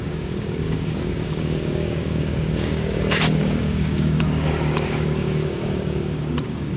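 An engine running steadily with a low hum, a little louder around the middle, and a brief sharp click about three seconds in.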